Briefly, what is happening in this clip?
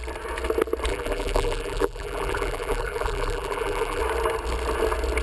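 Mountain bike riding down dirt singletrack: wind buffeting the camera's microphone as a steady rumble, with the hiss of tyres on dirt and scattered knocks from the bike bouncing over rough ground.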